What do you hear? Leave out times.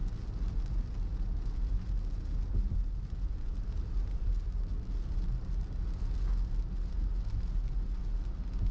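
Car cabin noise while driving in heavy rain: a steady low road and engine rumble with rain on the windscreen.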